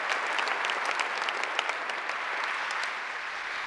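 Large audience applauding, many hands clapping at once; the clapping thins out and fades near the end.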